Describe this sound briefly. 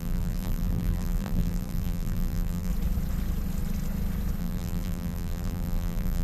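Steady wind rumble on the microphone with the engines and wash of several motorboats under way.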